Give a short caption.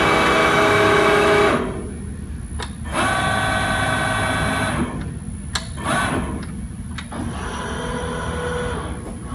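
Schroeder SPB 3200/3 CNC hydraulic folding machine working through a fold cycle.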